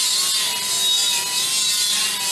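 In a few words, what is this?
power sander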